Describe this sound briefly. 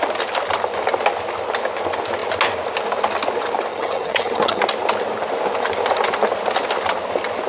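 Wood logs burning in an open fireplace.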